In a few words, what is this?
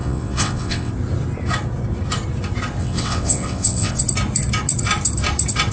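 hand tools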